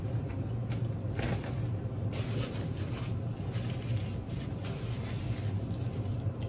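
Steady low hum with a few faint rustles and quiet chewing from someone eating an apple pie.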